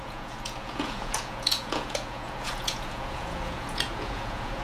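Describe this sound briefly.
Small red bottle spun on a tabletop.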